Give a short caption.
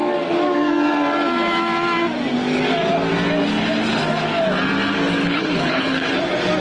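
Several Spezialcross autocross buggies with over-1800 cc engines racing together on a dirt track, their engines revving up and down through gear changes, with falling pitch as cars sweep past. Tyres and thrown dirt add a steady noise under the engines.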